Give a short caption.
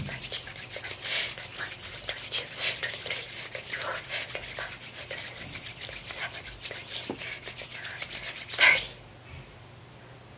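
Bare hands rubbing quickly palm against palm.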